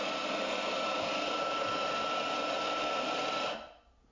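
Profitec Pro T64 flat-burr coffee grinder running, grinding a timed double dose of espresso into the portafilter: a steady grinding noise with a constant whine. The motor cuts off suddenly about three and a half seconds in as the timed dose ends.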